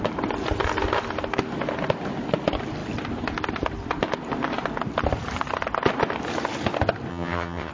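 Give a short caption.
Aerial fireworks going off in a continuous barrage: many bangs and crackles overlapping without a break.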